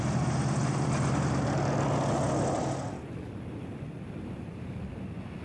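ICON A5 light amphibious aircraft's propeller engine running with a steady drone. About three seconds in it drops to a quieter, duller drone.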